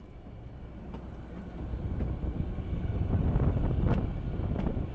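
Kalka–Shimla narrow-gauge toy train rolling slowly into the station, heard from a carriage window, with wind buffeting the microphone. The low rumble swells to its loudest around the middle and then eases, with a few faint clicks.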